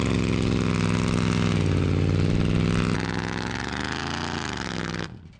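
A straight-piped, dual-exhaust engine on an old Coachmen motorhome running under throttle as the motorhome accelerates away, towing a recovery rope. The engine note bends in pitch and grows louder to about halfway, then fades as the vehicle draws off. It cuts off abruptly at the end.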